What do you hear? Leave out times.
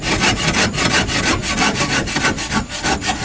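Hand bow saw cutting through timber with steady, rapid back-and-forth strokes. The sawing comes in three stretches: loud.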